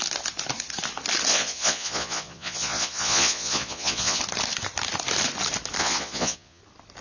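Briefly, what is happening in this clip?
A Snackers chips packet, a foil-lined plastic snack bag, crinkling and tearing as it is pulled open by hand.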